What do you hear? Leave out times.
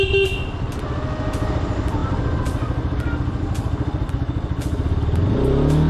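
Bajaj Pulsar RS 200's single-cylinder engine running low and steady.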